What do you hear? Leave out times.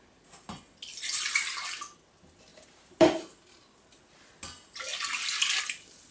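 Liquid being poured into a stainless steel pot, red wine and red wine vinegar splashing in from glass jugs, in a few separate pours. Between the pours come short knocks and clinks of glass jugs and bowls against the pot.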